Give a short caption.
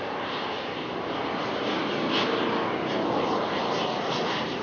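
Jet Provost's Armstrong Siddeley Viper turbojet at takeoff power, accelerating down the runway and climbing away.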